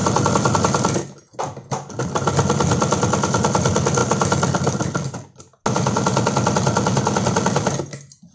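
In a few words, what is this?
sewing machine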